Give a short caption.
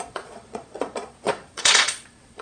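Metal clicks, clinks and knocks of a miter saw blade being swapped: the blade, flange and arbor hardware of a Ryobi sliding miter saw handled and fitted.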